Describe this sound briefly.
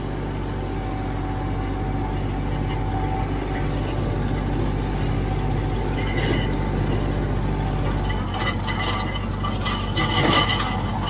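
Kioti CK3510SE tractor's diesel engine running steadily under work.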